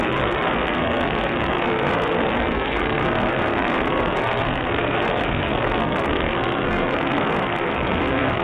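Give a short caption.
Loud, steady rush of wind buffeting the microphone of a camera on a vehicle moving at road speed, mixed with road noise; no engine tone stands out from the noise.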